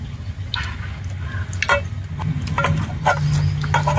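A few faint clicks and soft wet taps, about one a second, as marinated chicken pieces are laid into an aluminium pot.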